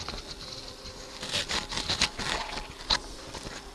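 Small DC motor running faintly off a homemade lead-acid cell, discharging the cell after its forming charge. A faint steady hum runs under irregular clicks and crackles.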